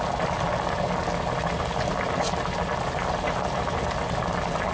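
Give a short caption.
Beef short ribs boiling hard in a stainless steel stockpot: steady bubbling, with a few light clicks of a metal ladle against the pot as the fat is skimmed off the surface.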